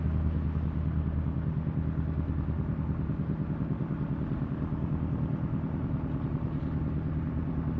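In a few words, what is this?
boat engine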